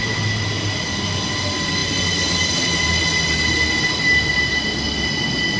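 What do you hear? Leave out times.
SNCB Siemens Desiro ML (AM08) electric multiple unit running past on curved track, its wheels squealing in a steady, high-pitched ringing whistle over the low rumble of the carriages.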